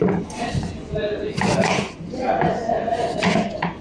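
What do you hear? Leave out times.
Kitchen knife slicing tomatoes, the blade knocking sharply on a wooden cutting board at an uneven pace, several strokes.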